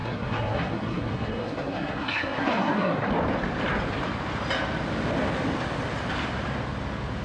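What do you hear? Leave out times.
Side launch of a cargo ship: a loud, steady rumble as the hull slides down the launch ways and drops into the river, with churning water and several sharp knocks.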